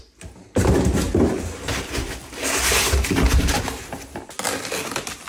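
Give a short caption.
Unboxing noises: cardboard box flaps and foam packing being handled, plastic bags crinkling, and thunks as parts are lifted out and set down.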